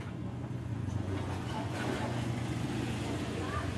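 A steady low hum, stronger from about half a second in, with faint voices in the background.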